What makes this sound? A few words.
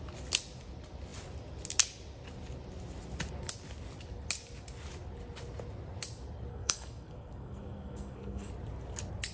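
handling noise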